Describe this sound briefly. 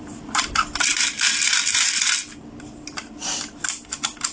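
Pink plastic toy camera being handled and worked: a run of small hard-plastic clicks and taps.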